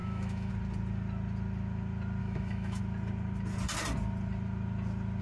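Stove-pipe sections being pushed together on top of a small wood stove: one short, loud scrape about three and a half seconds in, over a steady low hum.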